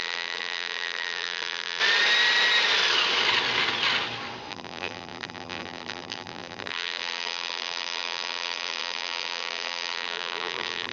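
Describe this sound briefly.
Electric hand drill boring an inch-deep hole into a wooden crossbow stock. The motor's whine rises and sags as the bit loads up and is eased off.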